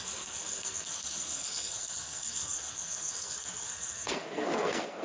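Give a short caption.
A chain of Mori firecrackers going off.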